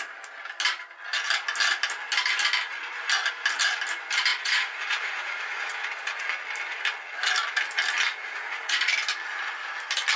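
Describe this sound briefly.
Marbles rolling and clattering through a plastic marble run: a steady rolling whirr in the funnel bowls, broken by many sharp clicks and clacks.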